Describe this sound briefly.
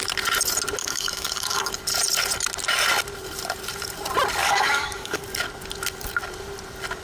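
Dishes being washed by hand at a stainless steel sink: a soapy sponge scrubbing a utensil with squishing and scraping, water splashing in several rushes, and small clinks, over a faint steady hum.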